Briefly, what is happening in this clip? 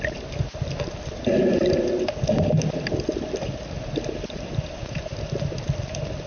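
Water sloshing and bubbling around a camera held just under the surface, with faint scattered clicks.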